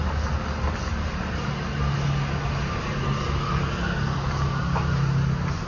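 A motor vehicle's engine running close by, a steady low hum over street noise.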